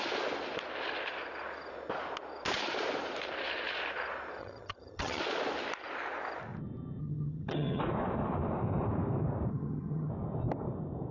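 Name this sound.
rifle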